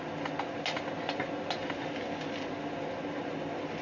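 Steady background hum in a room, with a few light clicks and taps in the first two seconds.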